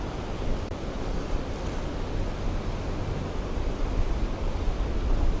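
Steady wind rushing over the microphone with a heavy low rumble, over choppy water lapping.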